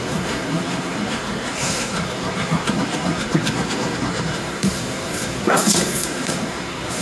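Coin scratching the coating off a paper scratch-off lottery ticket: a faint, steady rasp with small ticks, and a brief louder scrape about five seconds in.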